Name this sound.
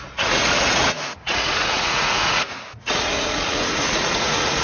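impact wrench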